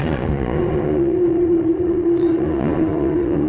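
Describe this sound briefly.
Onboard running sound of a Kintetsu 5200 series motor car: the traction motor and gear whine falls slowly in pitch as the train slows, over the rumble of wheels on rail with clicks at the rail joints.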